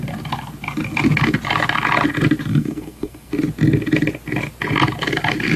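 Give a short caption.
Fingertips and a diamond-painting drill pen rubbing and tapping across the faceted resin drills of a diamond painting canvas: a faint, irregular run of many quick small clicks and scratches.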